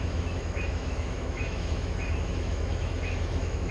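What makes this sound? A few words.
animal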